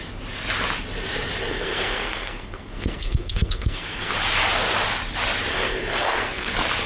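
Hairdressing scissors snipping close to the microphone: a quick run of about five sharp snips about two and a half seconds in, between soft, quiet swishes.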